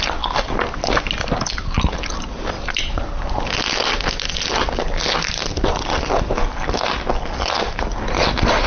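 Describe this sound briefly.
Close chewing and crunching of crispy fried Vietnamese spring rolls (chả giò) in rice-paper wrappers, rolled in lettuce and herbs: a steady run of small crisp crackles.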